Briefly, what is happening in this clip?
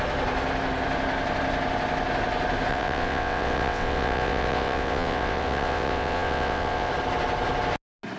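Škoda RTO fire truck's diesel engine running steadily as the truck drives, heard from inside the cab, with engine tones that shift slowly.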